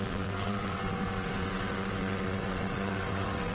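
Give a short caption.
Arctic Cat Alpha One M8000 snowmobile's two-stroke twin engine running hard under load as the sled ploughs through deep powder.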